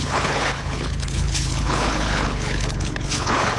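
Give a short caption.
Steady rushing noise with a low hum beneath it and a few faint crackles.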